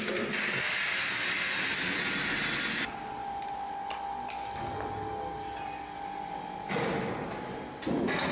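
Power-tool work on steel machinery: a loud hissing burst for a couple of seconds, then a motor whine held steady for about four seconds, with a few sharp metal clicks and more bursts of tool noise near the end.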